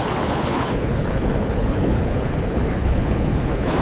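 Steady ocean surf and wind noise on the open coast, with wind rumbling on the microphone.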